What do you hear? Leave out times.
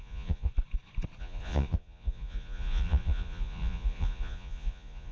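Mountain bike descending a bumpy dirt trail: a steady rolling rumble from the tyres and the ride, broken by frequent sharp knocks and rattles as the bike hits bumps.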